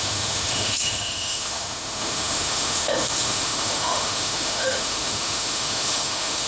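Onion pakoda batter balls deep-frying in hot oil, freshly dropped in: a steady sizzle with fine crackling, and two sharper clicks about a second and three seconds in.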